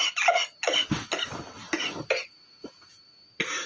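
A man coughing: a run of harsh coughs over the first two and a half seconds, then one more short cough near the end.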